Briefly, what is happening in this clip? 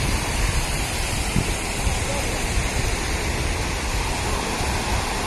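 Steady rushing noise of surf washing onto a beach.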